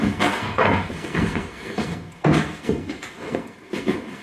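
Knocks, scrapes and rustles of seats and interior trim being pulled out of a Citroen C1, with the sharpest knock about two seconds in, dying away near the end.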